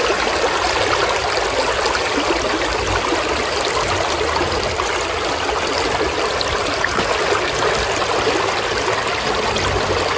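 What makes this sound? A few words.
river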